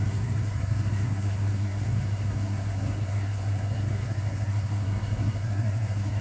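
Warco WMT 300 combination lathe-mill running, its motor and spindle turning the chuck with a steady low hum.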